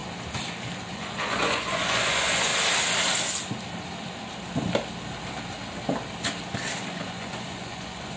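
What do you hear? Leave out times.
A skillet of beef pepper steak in gravy sizzling steadily, with scattered small clicks and pops.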